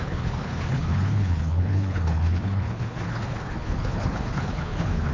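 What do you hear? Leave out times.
A pack of racing bicycles rolling past: a steady hiss of many tyres and drivetrains on the road.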